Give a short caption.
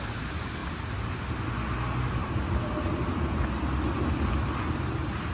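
City street traffic: cars passing, with a steady low rumble and an even hiss of tyres and road noise.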